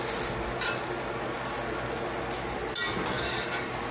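A spoon stirring rice in a cooking pot, with a light clink about half a second in and a sharper, louder knock against the pot a little after two and a half seconds in, over a steady hiss from the hot pot.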